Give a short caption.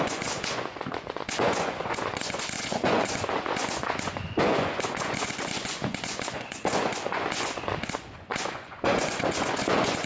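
Small ground firework burning and crackling without a break, a dense stream of rapid sharp pops and crackles.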